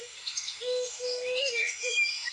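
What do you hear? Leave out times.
A dove cooing.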